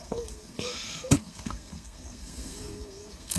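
Mostly quiet, with faint short wavering tones in the background; a brief rustle about half a second in is followed by a sharp knock, and another knock comes near the end.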